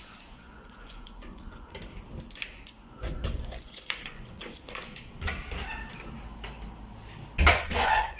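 A bunch of keys on a keyring jangling and a key working the door lock, with a run of small metal clicks and rattles. Near the end there is one louder knock as the door is opened.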